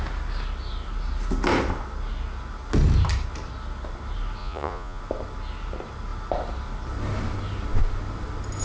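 A few separate household knocks and thumps, with a heavier, deeper thump about two and a half seconds in and a sharper knock near the end, over a low steady room hum.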